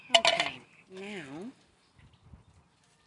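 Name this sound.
handling noise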